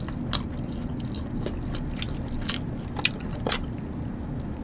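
Close-miked mouth sounds of someone eating a cheese-filled toast sandwich: soft chewing with a few short crunchy clicks of bites, over a steady low hum.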